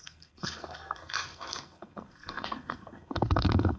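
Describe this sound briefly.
Cap of a container of paint thinner being twisted open and shut.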